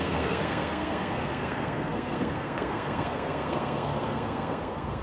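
Steady rumble of street traffic, vehicles running past at an even level.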